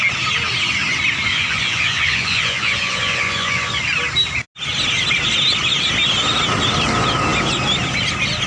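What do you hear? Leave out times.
A crowd of young poultry peeping and cheeping non-stop, many high calls overlapping.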